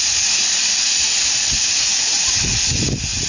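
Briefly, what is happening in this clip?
Miniature 15-inch-gauge steam locomotive pulling away from a standstill: loud hissing steam from its open cylinder drain cocks over a run of low exhaust chuffs.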